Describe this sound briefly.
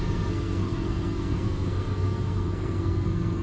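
Steady hum and rumble inside a streetcar.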